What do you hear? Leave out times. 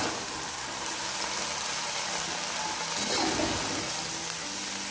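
Shredded cabbage, carrot and capsicum sizzling in a pot on the stove while being stirred with a metal spatula.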